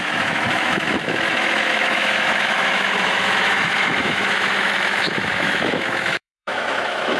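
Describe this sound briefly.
John Deere compact tractor's three-cylinder diesel engine running while its front blade pushes snow.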